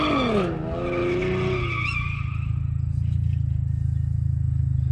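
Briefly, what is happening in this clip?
A car engine revving hard with tyre noise as a car skids off the road.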